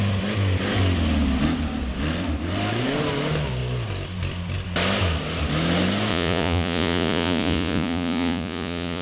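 Small home-built tractor's engine revving under load as it drives a dirt track and swings through a turn, its pitch rising and falling over and over.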